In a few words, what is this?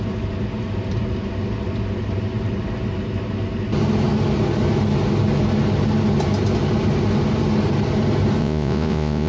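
appliance motor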